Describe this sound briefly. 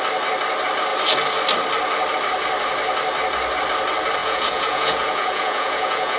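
Sound decoder of a model BR Class 29 diesel locomotive playing a steady idling diesel engine through the model's speaker.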